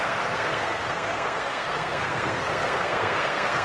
waves of Nida, the sea beyond the hill
waves of Nida water and sea sounds